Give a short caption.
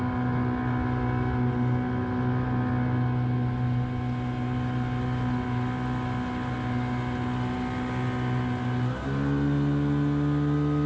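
Boat's outboard motor running steadily under way.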